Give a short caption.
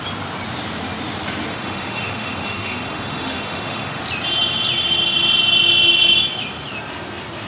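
Outdoor neighbourhood ambience with a steady background hiss and small birds chirping.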